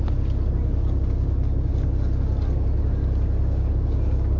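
Engine of a small sightseeing boat running steadily, a deep, even drone heard from on board.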